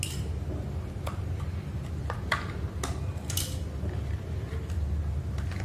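Light plastic clicks and rubbing from a remote control in a silicone sleeve being handled: a handful of scattered clicks, mostly in the first four seconds, over a steady low hum.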